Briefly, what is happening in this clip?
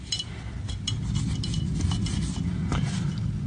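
Folded paper napkin dampened with solvent rubbing back and forth inside a Glock pistol's slide, a faint scrubbing that comes and goes, with scattered small clicks of metal being handled.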